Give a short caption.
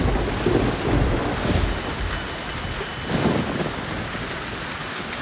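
Heavy rain pouring steadily.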